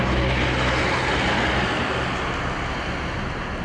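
Steady outdoor traffic noise from a motor vehicle going by: a low engine hum with a hiss of tyres that swells about a second in and fades after about two seconds.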